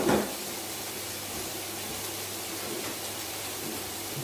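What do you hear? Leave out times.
Chopped bacon sizzling in a frying pan in its own fat, with no oil added: a steady hiss.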